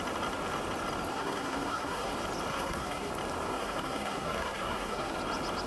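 Steady, even outdoor background rush, with a few faint high chirps about five and a half seconds in.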